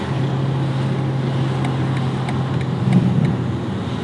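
BMW M4 G82's twin-turbo straight-six, heard from inside the cabin, cruising at low revs with a steady low drone that shifts slightly near the end. The car has an aftermarket exhaust valve control fitted.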